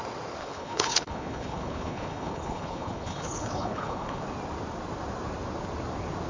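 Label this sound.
bird calls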